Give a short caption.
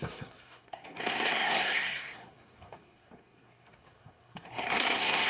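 Old AC-powered Craftsman reversible electric drill boring pilot holes into a sheet-metal light fixture box.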